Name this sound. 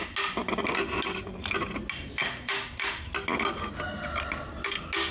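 metal tool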